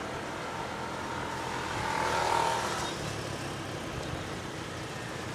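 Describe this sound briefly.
Motorbike riding along a city street.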